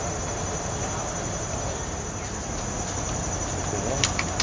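A steady high-pitched chorus of insects such as crickets over faint outdoor background murmur, with a few sharp clicks near the end, the loudest about four and a half seconds in.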